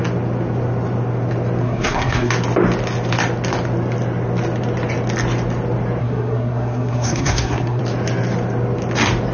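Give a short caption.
A knife cutting the core out of a raw cabbage quarter and hands breaking off crisp cabbage leaves on a plastic cutting board: scattered short crunches and snaps.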